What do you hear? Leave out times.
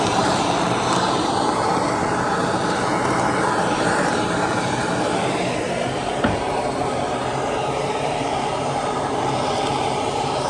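Handheld gas torch burning steadily with its trigger locked on, a constant roaring hiss of the flame as it browns the surface of a beef roast.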